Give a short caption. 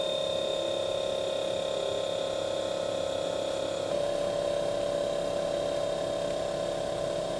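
Alpicool portable compressor fridge-freezer running: its compressor and cooling fan make a steady hum of several fixed tones.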